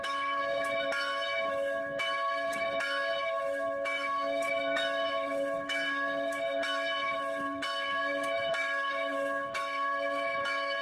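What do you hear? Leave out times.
Swinging bronze church bells ringing, heard close up in the belfry.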